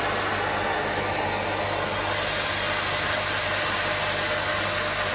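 Neakasa P0 Pro pet grooming vacuum running with a steady hiss through its suction brush. A little over two seconds in it turns louder and hissier as the brush is pressed into the cat's fur, and it eases back at the very end.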